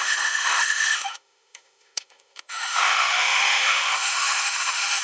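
End mill spinning in a metal lathe's chuck, milling a part clamped on the cross slide. The cutting noise stops about a second in, a few light clicks follow, then the cut starts again about two and a half seconds in, its pitch rising as the cutter bites, and stops shortly before the end.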